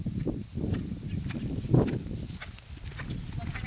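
Hoofbeats of a ridden horse on grass, thudding unevenly as it moves past close by.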